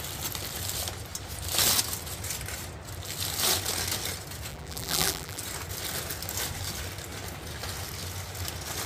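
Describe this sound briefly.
Aluminium foil crinkling and rustling in irregular bursts as it is peeled open and pushed back by hand.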